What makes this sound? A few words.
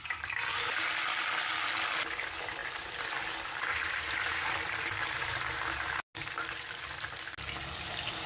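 frying food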